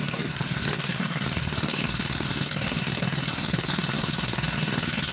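A 1948 Clinton 702-ABR6 single-cylinder, air-cooled engine running steadily with a rapid, even firing beat. It is a barn find that had not run in about 20 years.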